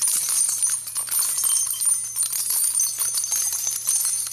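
Bells jingling and tinkling steadily, a dense high shimmer of small metallic clicks and rings.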